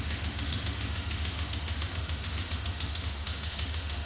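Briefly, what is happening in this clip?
Several short scuffs and clunks.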